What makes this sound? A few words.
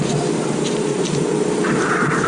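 paracord handling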